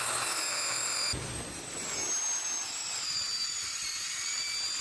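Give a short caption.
Circular saw running and cutting lengthwise along black ABS plastic pipe, its blade set very shallow.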